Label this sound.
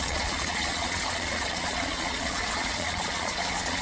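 stream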